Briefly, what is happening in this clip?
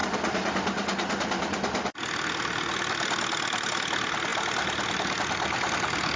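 Steam traction engines pulling plows under load: a steady engine sound with a fast, even beat.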